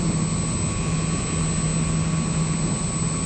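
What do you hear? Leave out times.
Electric motors and propellers of an RC model airplane, heard through its onboard FPV camera: a steady drone with a high whine and rushing wind, its pitch shifting slightly a few times.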